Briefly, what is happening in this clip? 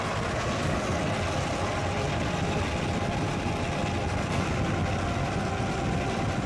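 A heavy military vehicle's engine running loud and steady.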